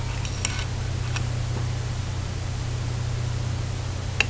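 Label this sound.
whip finish tool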